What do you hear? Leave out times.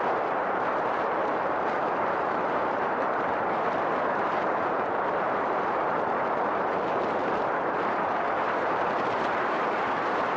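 Steady rushing noise picked up by a camera riding on a radio-controlled model plane in flight: airflow buffeting the microphone.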